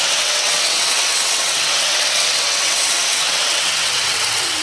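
DeWalt angle grinder with a 40-grit flap disc grinding the cutting edge of a steel mulching lawn mower blade: a steady, even grinding hiss. Near the end a high whine falls steadily in pitch as the grinder winds down.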